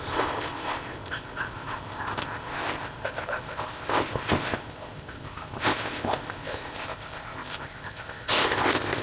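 A dog panting, with scattered clicks and rustling as tent corner loops are hooked over stakes; a louder rustle comes near the end.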